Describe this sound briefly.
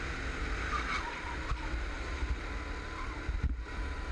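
Go-kart engine heard from on board, its pitch rising and falling as the kart accelerates out of and brakes into the corners, with heavy wind rumble on the microphone.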